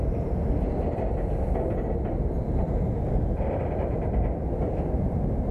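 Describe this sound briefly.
Steady low rumble of a moving freight train, heard from on board one of its open wagons.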